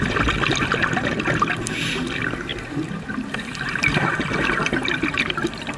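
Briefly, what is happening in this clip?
Scuba diver breathing through a regulator underwater.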